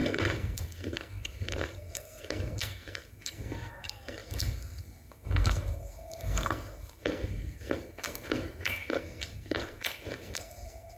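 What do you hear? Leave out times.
Black shale stone being bitten and chewed: a run of sharp crunches.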